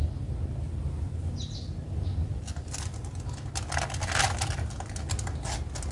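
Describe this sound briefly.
Kittens suckling at their mother cat.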